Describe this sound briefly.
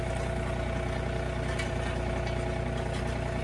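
John Deere 3025E compact tractor's three-cylinder diesel engine running steadily while it pulls a spring-tine cultivator through dry soil.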